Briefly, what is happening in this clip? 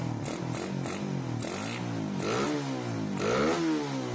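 Suzuki Satria FU's single-cylinder four-stroke engine, running on a PE28 carburettor and BRT CDI with its stock exhaust, being revved with quick throttle blips. The revs rise and fall several times.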